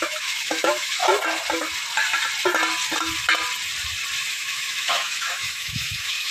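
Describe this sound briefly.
Sliced onions sizzling steadily as they fry in hot oil in a kadai, with scattered light knocks and clicks.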